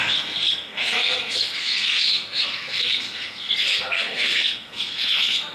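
A large flock of small birds calling all at once: a dense chatter of overlapping squawks and chirps that swells and fades about once a second.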